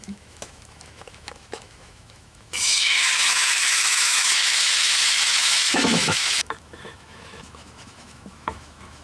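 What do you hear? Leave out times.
Liquid poured into a hot iron pan of pan juices over a campfire, sizzling loudly.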